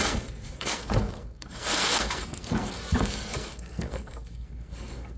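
Rustling and scraping with a few light knocks: handling noise as a person shifts under the truck and reaches up toward the oil drain plug. Two short rushes of rustling come near the start and about one and a half seconds in, then it settles.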